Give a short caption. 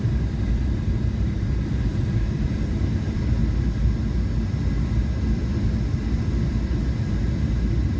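Steady roar of a Boeing 737's jet engines and rushing air heard inside the passenger cabin on final approach, a low rumble with faint steady whining tones above it.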